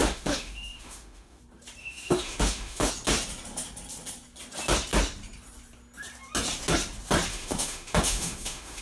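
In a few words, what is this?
punching bag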